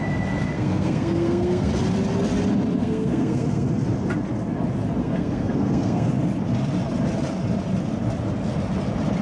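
Milan tramcar 4612 passing close by: its wheels rumble and clack along the rails. A whine rises in pitch over the first few seconds as it gathers speed, and a single sharp click comes about four seconds in.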